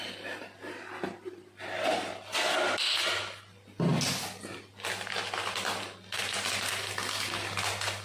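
Strawberry sauce squirted from a squeeze bottle onto rolled ice cream, with sputtering noise, the loudest about two seconds in. After it come several more short bursts of noise, all over a steady low hum.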